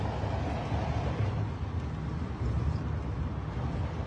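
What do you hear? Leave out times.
Steady low rumble of a police car heard from inside its back seat, engine and road noise in the cabin.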